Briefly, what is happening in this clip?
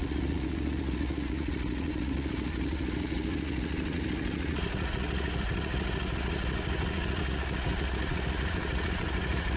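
Ducati 1199 Panigale's Superquadro L-twin idling steadily through a Vandemon titanium undertail exhaust, with the rattle of its dry clutch spinning behind a clear cover.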